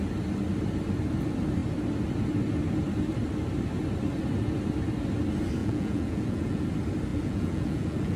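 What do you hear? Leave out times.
Cabin noise of a Boeing 777-300ER's GE90 engines and airframe on the runway: a steady low rumble.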